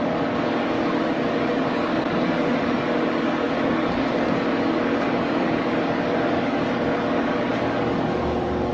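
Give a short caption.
Steady electrical machinery hum from radar equipment.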